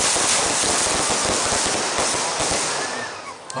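Firework going off with a dense, continuous crackle of sparks that dies away after about three and a half seconds.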